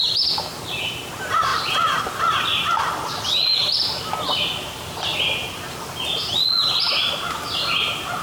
Kagawong, ON, Canada - Dawn chorus
Early morning birdsong, Lake Huron waves in distance. Recorded with LOM Uši Pro omni mics and Tascam DR-680mkII. EQ and levels postprocessing.